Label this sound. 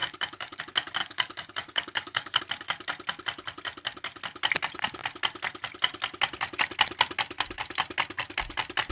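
Stirling engine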